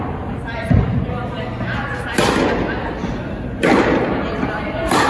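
Tennis ball struck back and forth by rackets in a rally, five sharp hits about a second and a half apart, each ringing on in the echo of an indoor tennis hall.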